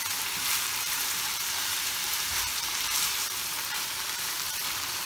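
Minced meat with peppers and tomato frying in oil in a pan, sizzling steadily, while a wooden spoon stirs it and scrapes lightly across the pan.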